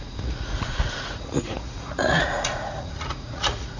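Footsteps on a concrete shop floor with a few sharp clicks, and a short rushing noise a little past the middle.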